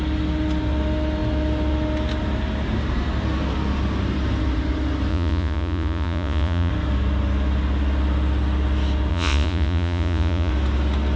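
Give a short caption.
Volvo 140 excavator's diesel engine running steadily under load, with a hydraulic whine that shifts in pitch as the boom and bucket dig mud. A few sharp knocks of the bucket or machine come through.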